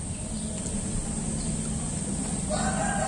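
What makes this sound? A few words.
rooster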